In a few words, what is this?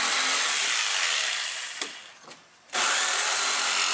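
jigsaw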